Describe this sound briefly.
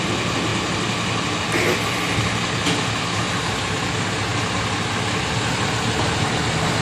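Steady engine idling under a constant hiss.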